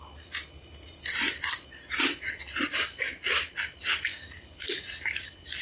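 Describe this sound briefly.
A person biting and chewing Mexican sweet bread (pan dulce) close to the microphone.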